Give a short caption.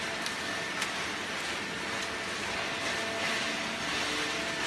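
Horizontal hydraulic baler for cardboard running.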